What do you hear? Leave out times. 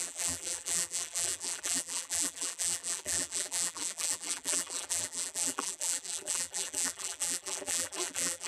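Silky Katanaboy 500 folding pull-saw cutting through an 11-inch log in fast, even strokes, the teeth biting on the draw stroke.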